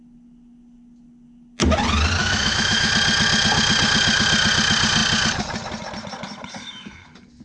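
Rebuilt Briggs & Stratton electric starter, powered from a portable jump pack, cranking a single-cylinder Briggs & Stratton lawn tractor engine that does not fire. It starts suddenly about two seconds in, a whine climbing quickly in pitch and then holding with a fast even pulse, cuts off about three and a half seconds later, and the engine coasts to a stop.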